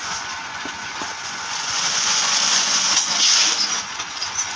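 Rice roasting in a hot wok for puffed rice, with a loud hiss of steam that builds about two seconds in and eases near the end. Under it runs a steady low machine rumble.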